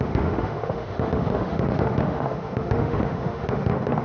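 Aerial fireworks shells bursting in a dense, irregular barrage of bangs, several a second, with a continuous rumbling echo between them.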